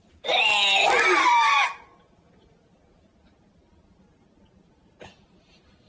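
A boy's loud vocal cry, a wordless yell lasting about a second and a half, starting just after the start. Then near silence, with one faint click near the end.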